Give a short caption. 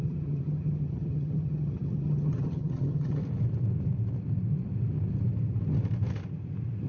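Steady road noise inside a moving car at highway speed, a low rumble of tyres and engine.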